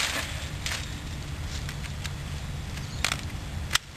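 Hand secateurs snipping through dormant grapevine canes: a few short, sharp clicks, one about a second in and two near the end, with some rustling of the canes as they are handled.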